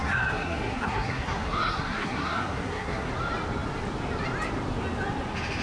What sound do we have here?
Soundscapes > Nature
Ambient park sounds recorded on a sunny Saturday evening in late spring.